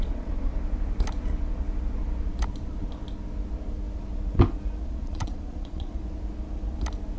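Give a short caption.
Computer mouse clicking.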